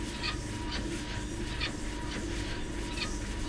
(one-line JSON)
{"title": "Luttons, UK - wind turbine ...", "date": "2017-01-09 08:21:00", "description": "wind turbine ... lavalier mics in a parabolic ...", "latitude": "54.13", "longitude": "-0.55", "altitude": "102", "timezone": "GMT+1"}